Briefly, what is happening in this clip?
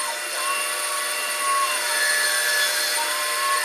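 Pegas scroll band saw running and cutting through a taped wood blank: a steady high whine whose pitch dips briefly a few times.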